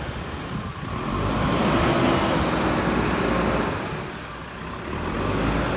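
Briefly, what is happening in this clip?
JCB 3DX Super backhoe loader's four-cylinder diesel engine running under load, its pitch stepping up a few times as it works, over a steady rush of noise from the flowing water around it. The sound dips briefly a few times.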